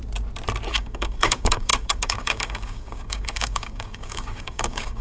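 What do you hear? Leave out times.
Irregular plastic clicks and crackles from an HP 14 Chromebook's plastic screen bezel as it is pried and pulled off its very sticky double-sided tape.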